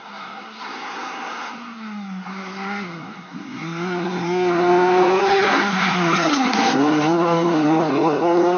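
Honda Civic Type R rally car driving hard past on a tarmac stage, its engine held at high revs. The revs dip sharply twice and climb again. The engine is loudest in the middle as the car goes by, then fades.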